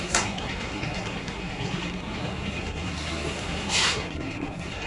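Steel serving spoon scooping cooked rice from a bowl onto a plate, with a few short soft scrapes around half a second, one second and just before four seconds in, over a steady low background hum.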